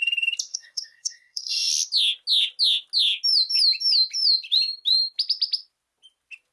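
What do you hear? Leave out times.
Budgerigars singing: runs of rapid, repeated chirps and trilling chatter.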